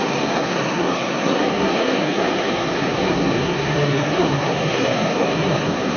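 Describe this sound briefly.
Handheld hair dryer running steadily as hair is blow-dried: a continuous, even rush of air with a faint steady whine from its fan, unbroken throughout.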